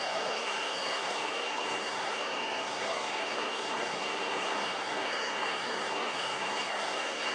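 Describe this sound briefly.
Stainless-steel gherkin processing line running.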